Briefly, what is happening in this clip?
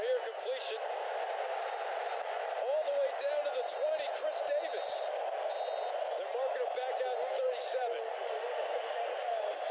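Loud, continuous stadium crowd noise: many voices blending together without pause.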